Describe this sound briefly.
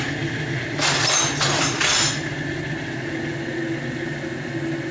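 Kitchen cupboard doors and the things inside them being handled.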